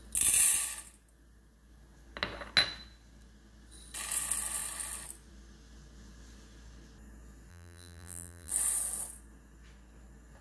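Dry split lentils poured from a measuring spoon into an empty stainless steel bowl, the grains pattering on the metal in three short pours. Two sharp clicks come about two seconds in.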